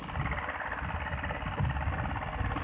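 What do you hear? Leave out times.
The small inboard engine of an outrigger fishing boat runs steadily under way. Wind gusts on the microphone and water rushes past the hull.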